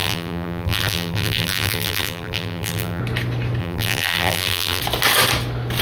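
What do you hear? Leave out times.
A baseball card pack wrapper being torn open and crumpled: irregular bursts of crinkling and tearing.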